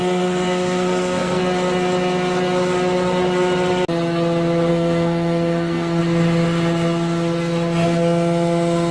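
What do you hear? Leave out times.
MPCNC router spindle running with its small end mill cutting into an oak board, a steady whining hum made of several tones that shifts slightly in pitch a few times as the machine moves.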